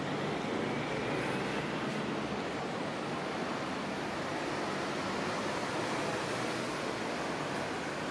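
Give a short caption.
Steady traffic and vehicle noise.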